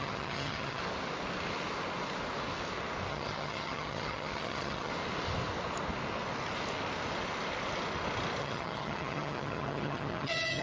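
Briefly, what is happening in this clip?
EG2Tv 'Ivolga' five-car DC electric train approaching, passing close by and moving away.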